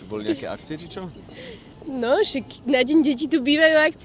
abstract:
here i spent the last day of my childhood, on the day of children, the 1st of june... and i was trying little balls into a net, but couldn't score at all and got a lollipop :: when you were 17 or what? :: there was really something going on that day? :: of course, on the day of children there was always something happening here :: i really didn't know about that :: maybe today not anymore, but back then... :: and you are sure this wasn't in mc donalds? :: no, come on! :: when i was a child i wanted to climb up that stone but i was too small :: and what about today? :: i'm not sure :: if you don't try... come on! :: barbara, you have already been up there? :: yes, recently i even went there with my laptop :: why with your laptop? :: because i was doing some work for university when you were just bumming around :: oh no, i'm always aspiring...